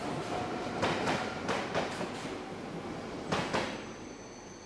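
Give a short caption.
NS VIRM double-deck electric multiple unit pulling away past the platform, its traction motors whining and rising steadily in pitch as it picks up speed.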